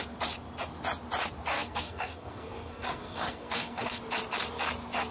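Rapid short spritzes from a hand spray bottle, about four a second, with a brief pause partway through.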